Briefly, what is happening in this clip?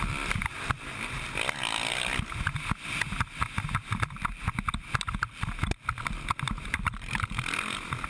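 Dirt bike engine revving up and down as the bike is ridden around a motocross track, with heavy wind buffeting the microphone.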